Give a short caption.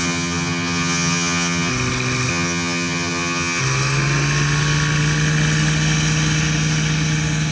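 A Hurricane ultralight's engine and propeller running as the aircraft moves along the runway.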